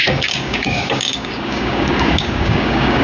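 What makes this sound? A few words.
ratchet wrench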